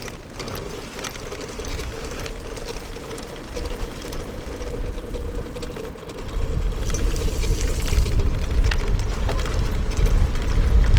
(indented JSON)
{
  "title": "Schwäbisch Gmünd, Germany - Bicycle ride on cobblestone",
  "date": "2014-05-12 16:45:00",
  "latitude": "48.79",
  "longitude": "9.80",
  "altitude": "336",
  "timezone": "Europe/Berlin"
}